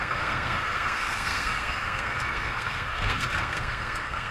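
Wind rushing over the microphone of a camera on a moving bicycle, with the steady hum of car traffic on the adjacent bridge roadway.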